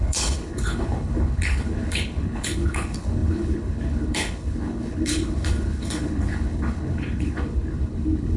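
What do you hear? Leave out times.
Close-mouthed eating sounds: scattered wet smacks and clicks of lips and fingers while boiled fish meat is picked apart by hand and chewed.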